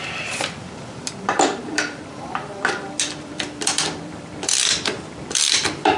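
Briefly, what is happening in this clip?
Ratchet wrench clicking in short, uneven runs while tightening the nuts on wedge anchors.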